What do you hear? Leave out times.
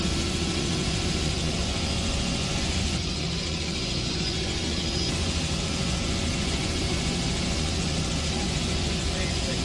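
Helicopter engine and rotor droning steadily, heard from inside the cabin in flight.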